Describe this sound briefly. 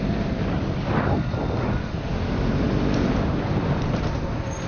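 Motorcycle engine under way, its pitch rising and falling again and again as the throttle is opened and closed. A few sharp knocks cut through it.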